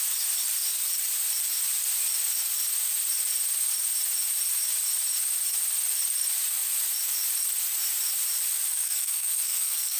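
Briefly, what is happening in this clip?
Insect ambience.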